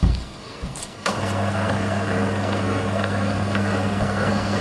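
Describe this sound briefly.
Scattered knocks of hands and dough on a steel counter.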